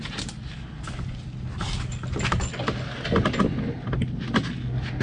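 Irregular metallic clinks, taps and knocks of hand work on the underside of a car at the transmission, with a steady low hum behind them.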